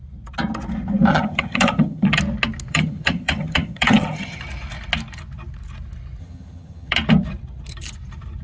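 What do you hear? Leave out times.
Small plastic wire connectors being squeezed and worked loose from a safe keypad's circuit board inside the steel door, giving sharp clicks and light rattles.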